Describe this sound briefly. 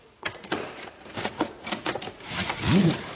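Plastic side cover of a Samsung ML-1660 laser printer being pried off its hooks with a screwdriver: irregular clicks, taps and scraping of plastic on plastic.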